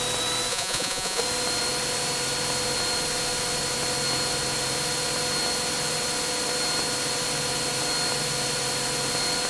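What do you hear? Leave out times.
Cessna 182's Continental IO-550 engine and propeller at takeoff power, heard as a steady drone inside the cockpit.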